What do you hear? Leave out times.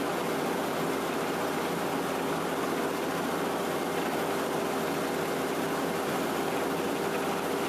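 Frick 00 circular sawmill running idle between cuts: the blade and its drive spin freely with a steady, unchanging hum and no wood in the cut.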